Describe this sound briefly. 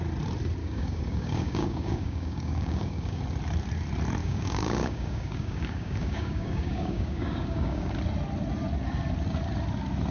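A group of cruiser motorcycles riding past in a steady stream, their engines running with a continuous deep, low-pitched rumble.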